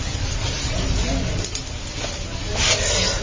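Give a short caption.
Dry, rustling scrapes as a moth orchid's dried-out roots are handled among chunks of charcoal potting medium, in two or three short hissy bursts over a low steady rumble.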